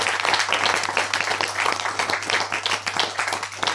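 Applause: many hands clapping in a dense patter of sharp claps.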